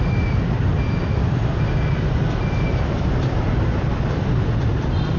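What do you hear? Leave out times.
Steady low rumble of wind on the microphone mixed with street traffic, with faint scattered higher sounds.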